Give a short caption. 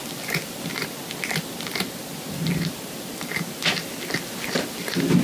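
A domestic cat chewing a baby rabbit, crunching through its small bones.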